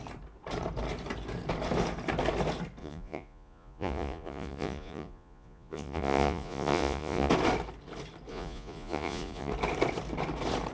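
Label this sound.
Lego bricks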